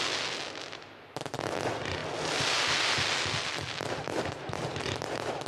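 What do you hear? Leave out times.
Consumer firework batteries (cakes) firing.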